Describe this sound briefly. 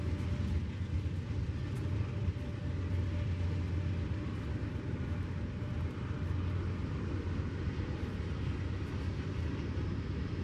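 Norfolk Southern double-stack container train rolling past close by: a steady, loud low rumble of the diesel locomotives and the wheels of the container cars on the rails.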